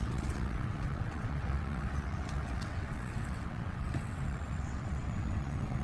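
Steady low rumble of road traffic, with a few faint light clicks.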